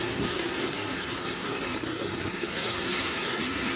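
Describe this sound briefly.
Kaishan KG420 crawler down-the-hole drill rig's engine running steadily.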